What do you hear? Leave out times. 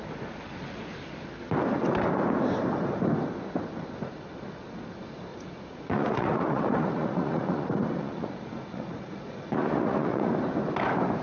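Aerial fireworks display.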